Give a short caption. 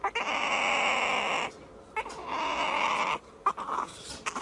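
A kitten crying.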